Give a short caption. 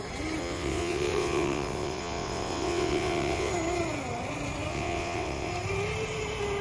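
Traxxas TRX-4 Bronco RC crawler's electric motor and gear train whining, the pitch rising and falling as the throttle is worked, over a steady low noise.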